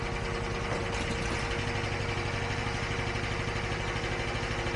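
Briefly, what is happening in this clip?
Mini skid steer's engine running with a steady whine while the hydraulics raise a bucket loaded with 200 lb of bagged rock.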